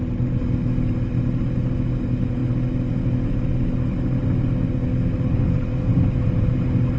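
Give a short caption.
Motorboat engine running at a steady speed while the boat is under way.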